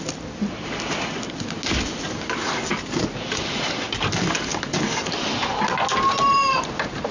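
Scattered scratching and ticking of a stick poking through loose dirt and straw. About five and a half seconds in, a chicken gives one short call that rises and then holds level.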